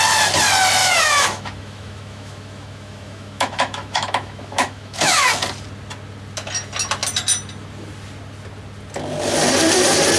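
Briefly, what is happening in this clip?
Corded electric drill driving a homemade sanding-belt grinder, run in three short bursts.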